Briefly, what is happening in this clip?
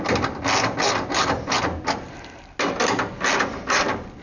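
Hand socket ratchet clicking in quick strings as it runs seat-pan bolts down into their lock nuts.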